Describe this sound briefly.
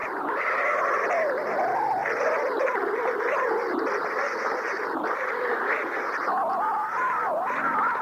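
A church congregation of many voices shouting and praising at once, a steady, unbroken din.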